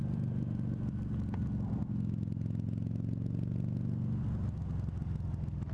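Harley-Davidson V-Rod Muscle's V-twin running steadily under way through Vance & Hines Competition Series slip-on exhausts, heard from inside the rider's helmet. Its note shifts slightly about four and a half seconds in.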